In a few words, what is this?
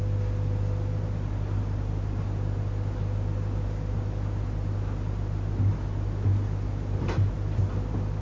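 knocks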